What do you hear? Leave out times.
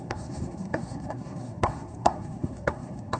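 Chalk tapping and scraping on a chalkboard as words are written by hand.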